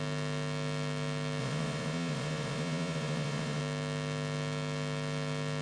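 Steady electrical mains hum with several overtones, unchanging throughout.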